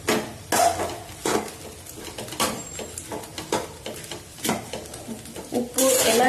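Metal spatula stirring flattened-rice upma in a stainless steel pot, clinking and scraping against the sides in irregular strokes. A voice is heard briefly near the end.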